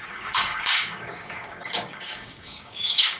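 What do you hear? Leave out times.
Salt tipped by the spoonful into a steel pot of water: a run of sharp clicks of the spoon against metal, with short hissing pours between them.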